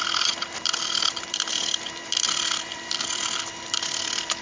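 Small screws being turned out of a steel instrument case with a screwdriver: scratchy turning in several short stretches, with light metallic clicks and ticks.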